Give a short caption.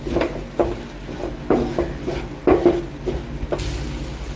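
A spatula stirring and scraping fried masala in a frying pan.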